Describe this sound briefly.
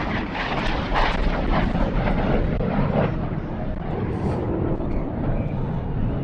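Jet noise from Red Arrows BAE Hawk T1 jets flying a display pass, with Adour turbofan engines.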